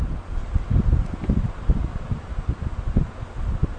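Irregular low rumbling and bumping of something rubbing and knocking against the microphone, with no voice.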